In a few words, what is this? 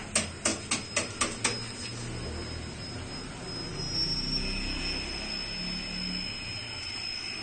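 whisk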